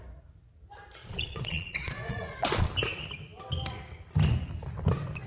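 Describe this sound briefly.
Badminton doubles rally: sharp racket hits on the shuttlecock and players' footfalls on a wooden court floor, echoing in a large hall. The hits come in quick irregular runs, with two short lulls between rallies.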